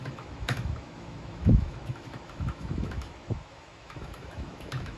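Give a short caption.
Typing on a Vissles V84 wireless mechanical keyboard: an uneven run of key clicks.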